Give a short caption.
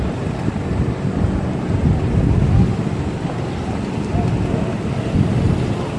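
Wind buffeting the microphone: a low, uneven rumble that swells and fades in gusts.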